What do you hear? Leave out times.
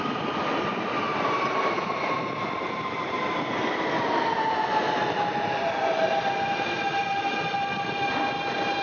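New York City subway train running out of the station.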